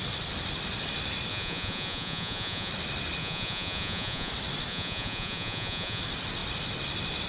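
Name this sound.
cricket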